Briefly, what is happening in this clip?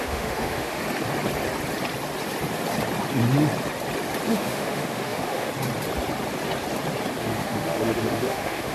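Shallow river running steadily over rocks.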